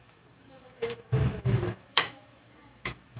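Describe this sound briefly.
Mostly quiet, broken by a few short faint clicks and light knocks.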